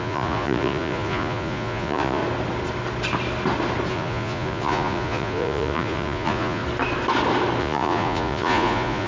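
Tennis balls struck by rackets and bouncing on an indoor hard court during a doubles rally: a serve about half a second in, then a string of sharp pops that echo off the hall, at uneven intervals of roughly half a second to a second. A steady hum runs underneath.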